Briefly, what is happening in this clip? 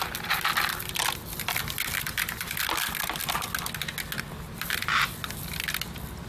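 Crushed glass and mirror chips crackling and clicking as they are handled and scattered by hand.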